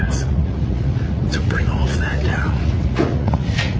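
A man's quiet, whispered speech close by, over a steady low rumble.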